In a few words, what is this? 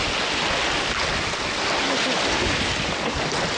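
wind and water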